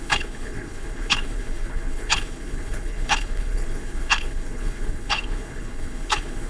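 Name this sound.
clock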